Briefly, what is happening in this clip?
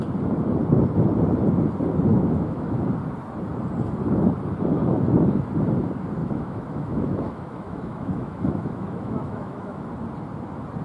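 Wind gusting against the microphone.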